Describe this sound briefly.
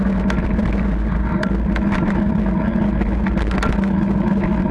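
Steady riding noise picked up by a camera mounted on a moving bicycle: tyres rumbling on tarmac under a constant hum, with scattered rattling clicks.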